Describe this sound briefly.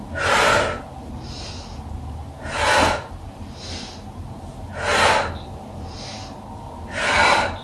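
A woman breathing in time with a repeated side-bend exercise, close on a clip-on microphone.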